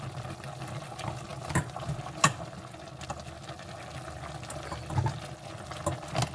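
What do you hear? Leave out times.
Slotted plastic spoon scraping and knocking against a stainless-steel pot while lifting cooked turkey pieces out of simmering broth, over the steady bubbling of the liquid.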